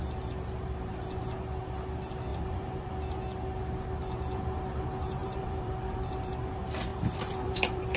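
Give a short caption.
Steady electrical hum of equipment in a veterinary treatment room, with a faint high beep repeating at an even pace and a few small clicks and rustles from handling.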